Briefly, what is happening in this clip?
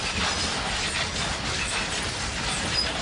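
A long rake of broad-gauge freight wagons rolling past during shunting. The wheels click over the rail joints, and flanges give a few short, high squeals. The rolling noise grows steadily louder.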